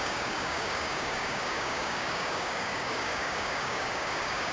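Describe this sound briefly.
Steady, loud rush of airflow and propeller noise, picked up by a camera mounted on a fixed-wing drone in flight, with a faint high whine above the hiss.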